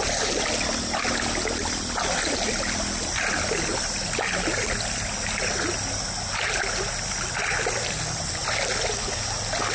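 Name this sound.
wading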